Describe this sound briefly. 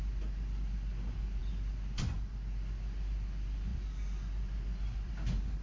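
Toyota Huski skid steer engine running steadily.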